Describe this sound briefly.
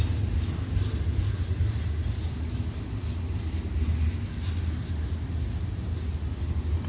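Double-stack intermodal freight cars rolling past.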